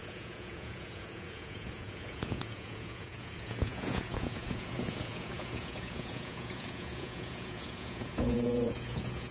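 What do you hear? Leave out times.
Consul 16 kg top-load washing machine filling with water while its agitator churns the load: a steady rush of water.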